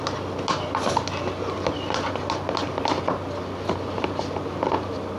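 A plastic stirring stick clicking and tapping irregularly against the sides of a plastic cup as slime is stirred, over a low steady hum.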